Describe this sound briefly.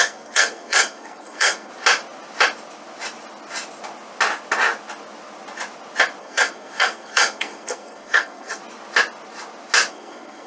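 Kitchen knife mincing ginger on a cutting board.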